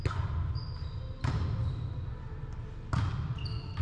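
A volleyball hit or bounced three times, about a second and a half apart, each a sharp impact echoing around a large gymnasium. Short high squeaks of shoes on the hardwood court come between the hits, over a steady low hum of the hall.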